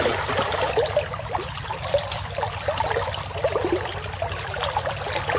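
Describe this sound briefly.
Legs wading through a shallow river: water splashing and swishing continuously as it is pushed aside with each stride.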